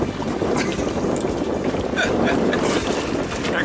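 Wind buffeting the microphone and water sloshing against the side of a drifting boat, with a few short splashes and knocks as a large fish is passed up out of the water over the gunwale.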